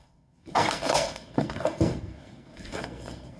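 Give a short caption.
Footsteps crunching over debris strewn across the floor.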